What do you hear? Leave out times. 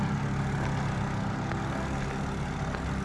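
Motor vehicle engine idling steadily, a low even hum with a few faint ticks over it.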